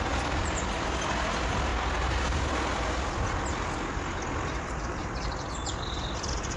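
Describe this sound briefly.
Wind rumbling on the microphone, a steady low buffeting, with rustling of the cotton headwrap cloth as it is wrapped and tucked.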